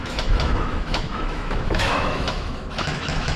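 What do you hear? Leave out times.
Scattered sharp clicks and snaps of airsoft gunfire, a dozen or so at irregular intervals, over a low steady rumble.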